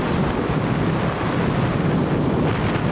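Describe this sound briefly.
Loud, steady rush of wind buffeting the microphone of a camera mounted on a hang glider's wing in flight.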